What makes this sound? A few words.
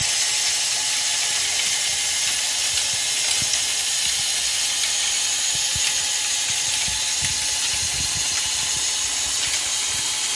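toy motor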